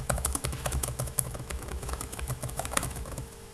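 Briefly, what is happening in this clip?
Typing on a computer keyboard: a quick, uneven run of key clicks, with a faint steady hum underneath.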